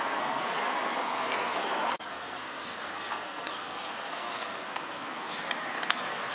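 Outdoor ambience: a steady rushing background noise that drops off abruptly about two seconds in, leaving a quieter background with small birds chirping now and then and a single sharp click near the end.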